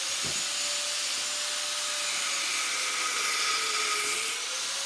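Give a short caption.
A handheld power tool with an abrasive cut-off wheel is cutting through the copper windings and steel core of a vacuum cleaner motor. It starts abruptly, and its whine dips and recovers several times as the wheel bites.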